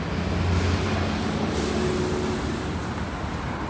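City street traffic: a steady wash of passing vehicles, with a heavy vehicle's low engine rumble swelling about a second in.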